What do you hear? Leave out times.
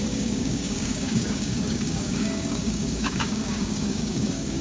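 Slices of raw pork belly sizzling on a tabletop barbecue grill's slotted metal plate.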